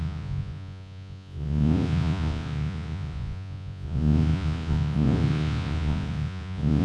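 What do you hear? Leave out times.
Mercedes-AMG G63 4x4² V8 blipped repeatedly in neutral, heard from inside the cabin. There are about seven or eight short revs, each rising and falling back, with the engine settling to idle between them.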